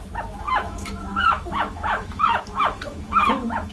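Guinea pig squeaking in a rapid run of short calls, each falling in pitch, several a second, while it is held and rubbed during a bath.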